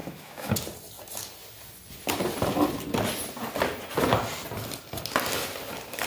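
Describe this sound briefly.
Stainless steel kitchen press being handled: irregular metal clinks and knocks, two of them sharper and louder, with some rustling between.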